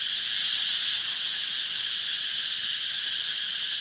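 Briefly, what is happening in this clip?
Steady chorus of forest insects, a dense high buzz that holds without a break.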